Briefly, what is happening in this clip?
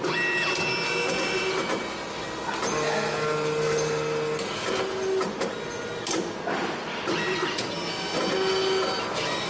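Electric motors of a machine running in short stop-start runs, each a steady whine at a different pitch, with scattered clicks and knocks.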